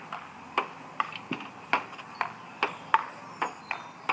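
Table tennis rally: the ball clicks sharply off the bats and the table in a steady rhythm, about two to three hits a second.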